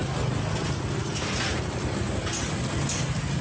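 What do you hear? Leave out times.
Steady low hum of small engines as motorbikes ride on and off a small river ferry, with a few short knocks and faint voices in the background.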